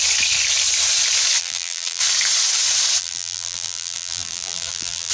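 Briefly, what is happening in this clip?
Silver carp steaks frying in hot oil in a steel kadai: a steady, even sizzle, with a few light taps of the spatula against the pan now and then.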